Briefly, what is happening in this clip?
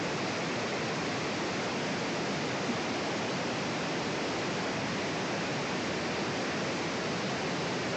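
Large angle grinder with a 9-inch grinding disc cutting through an Accrington brick, slicing it into thin slabs: a steady, unbroken grinding noise.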